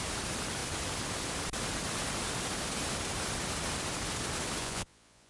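Steady hiss of rain and runoff water, with a brief dip about one and a half seconds in. It cuts off suddenly near the end, leaving near silence.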